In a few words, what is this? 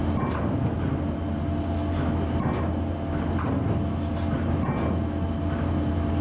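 pile hammer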